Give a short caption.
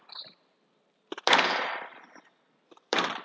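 A squash rally on a glass court.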